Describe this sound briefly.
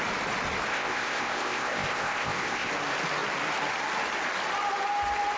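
Concert audience applauding steadily.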